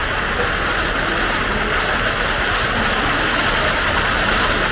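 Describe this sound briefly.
Wooden roller coaster train rumbling along its wooden track, a steady rolling roar that grows slowly louder as the train approaches.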